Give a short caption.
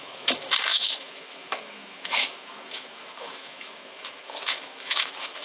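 A blue abrasive pad scrubbing a paste-coated metal kitchen-scale plate.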